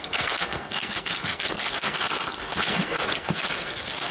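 Kite canopy fabric rustling and crinkling under hands that press and smooth a double-sided-tape patch onto it, in irregular scuffs and crackles.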